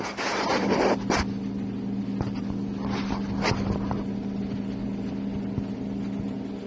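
Loose sand rustling and scraping as a viper shifts its coils and works itself down into the sand, loudest in the first second and a half, with a sharp click a little past the middle. A steady low electrical hum runs underneath.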